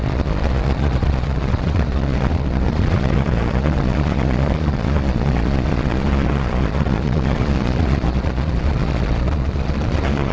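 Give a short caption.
ATV engine running steadily under way, mixed with heavy wind noise buffeting the microphone.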